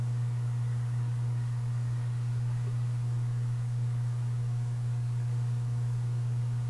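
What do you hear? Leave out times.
A loud, steady electrical hum: a low drone with a stack of fainter, higher overtones above it, unchanging, with no other sound.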